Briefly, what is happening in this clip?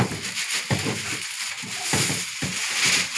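Clear plastic packaging crinkling and rustling in irregular crackles, with a few knocks, as a new plastic toilet flush tank is lifted out of its cardboard box and unwrapped.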